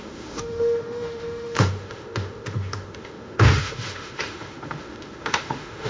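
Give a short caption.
A door lock being forced and the door opened: clicks and knocks at the lock, a short held squeak.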